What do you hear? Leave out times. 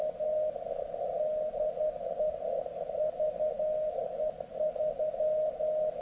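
33-centimetre amateur radio CW beacon VE3WCC received on an RTL-SDR dongle in SDR#'s CW mode: a mid-pitched Morse tone keyed on and off over a narrow band of receiver hiss.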